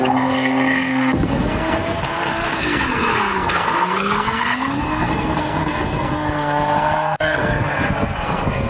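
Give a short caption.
BMW saloon drifting: its engine revs rise and fall again and again as the car slides, over tyre squeal and skidding on loose tarmac and dirt. The sound jumps abruptly a couple of times where shots are cut together.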